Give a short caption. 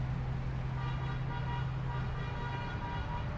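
Pickup truck engines rumbling as the trucks roll slowly past.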